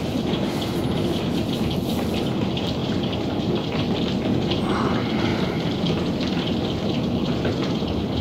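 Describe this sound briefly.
Heavy thunderstorm rain falling steadily, with many individual drops ticking close by.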